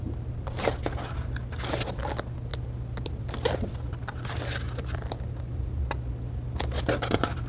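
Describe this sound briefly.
Thick pages of a large hardcover photobook being turned by hand.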